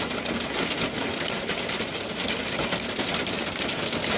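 Hail mixed with rain pelting a camper van: a dense, steady rattle of countless small hits on its window and body.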